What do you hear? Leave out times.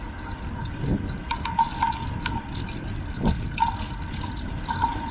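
A bicycle riding along a paved street, heard through an action camera mounted on the bike.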